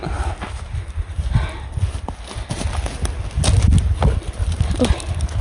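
Footsteps and handling noise on gravelly forest floor covered in pine needles: scattered crunches and knocks over a steady low rumble, with a short cluster of sharper knocks about four seconds in.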